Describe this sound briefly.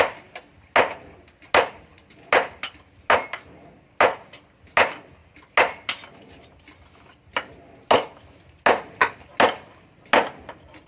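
Hand hammer forging a red-hot steel axe head held in tongs on a post anvil.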